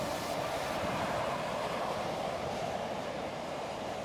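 Motorway traffic: the steady, even tyre and engine noise of cars passing on the carriageway.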